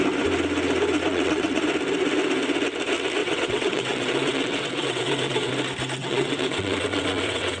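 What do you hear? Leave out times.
Milling machine running, its milling cutter boring into steel plate to mill out a broken drill tip, with a harsh grinding cut over a steady motor hum.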